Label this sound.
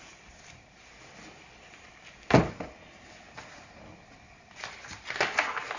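knife cutting paper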